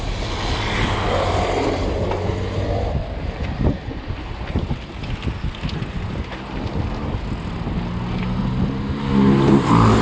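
Passing car traffic with steady wind and road rumble on a moving bicycle's microphone. About nine and a half seconds in, a louder engine drone rises and fades as a vehicle goes by close.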